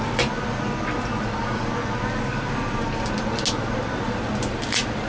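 A few sharp clicks of cooked crab shell being handled and pulled apart by hand, the loudest a little past four and a half seconds in, over a steady background hum and hiss.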